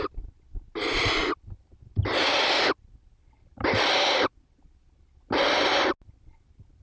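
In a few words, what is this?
barn owl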